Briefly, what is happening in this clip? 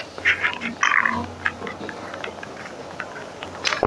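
Handling noise from a phone being moved about: irregular clicks, knocks and rubbing on its microphone.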